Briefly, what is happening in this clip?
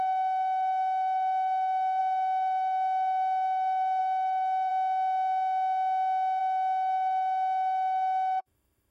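Steady line-up test tone with overtones, played with the colour bars at the head of a videotape.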